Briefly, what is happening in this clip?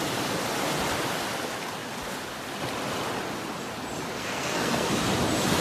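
Ocean surf: waves washing in and drawing back.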